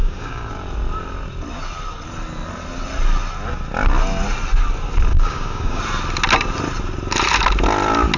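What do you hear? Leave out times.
Enduro dirt-bike engines revving in uneven bursts as several bikes pick their way over a rock section.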